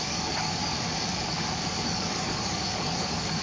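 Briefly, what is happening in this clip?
Large sawmill band saw running steadily, turned by belt from an electric motor: a continuous mechanical whir with a steady high hiss and a few faint ticks.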